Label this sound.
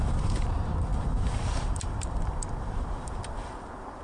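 hive frame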